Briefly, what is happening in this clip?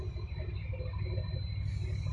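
Fried pasta snack production line machinery running with a steady low hum and a faint steady high tone above it.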